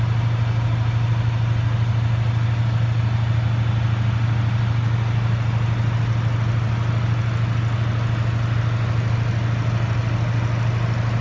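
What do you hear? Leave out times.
Yak-12A light aircraft's nine-cylinder radial piston engine and propeller droning steadily in cruise, heard from inside the cockpit.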